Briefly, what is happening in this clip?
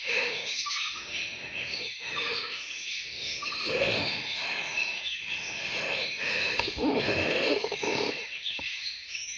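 Forest birds chirping and calling in the trees, with a few bouts of soft rustling.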